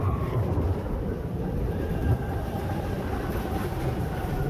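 Expedition Everest roller coaster train running along its steel track, the wheels rumbling and clacking steadily.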